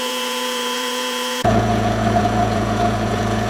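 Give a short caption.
Bench polishing motor running with a faint, steady electric hum, its buffing wheel spinning.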